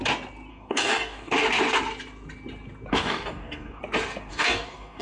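Cardboard banana boxes being folded and handled on box-forming jigs: irregular scraping and rustling of cardboard, with several knocks, the sharpest about four and a half seconds in.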